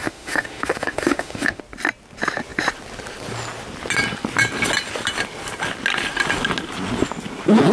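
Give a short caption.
Footsteps through forest-floor litter, with dry twigs cracking and leaves crunching in irregular bursts.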